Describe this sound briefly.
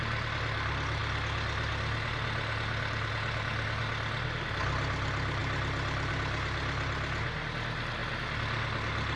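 John Deere 4039D 3.9-litre four-cylinder diesel engine of a 1992 John Deere 310D backhoe, idling steadily.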